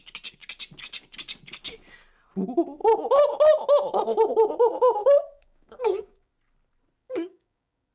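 A man imitating a horse or unicorn with his voice. First comes a quick run of clicks from the mouth. Then there is a long warbling, whinny-like call whose pitch wobbles up and down, and a short laugh near the end.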